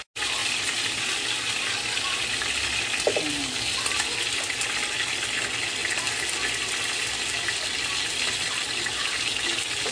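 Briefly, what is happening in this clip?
Chicken pieces sizzling steadily as they fry in oil in a nonstick pan.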